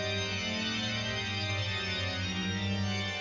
Cathédrale de Noyon, Grandes Orgues, la répétition
Noyon, France, 15 July 2011